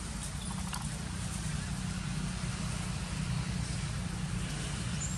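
Steady low vehicle rumble, with a few faint clicks about half a second in and a brief high chirp near the end.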